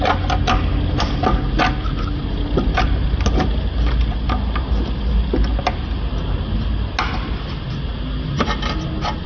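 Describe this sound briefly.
Irregular light clicks and taps as hands work on a fitting under the car.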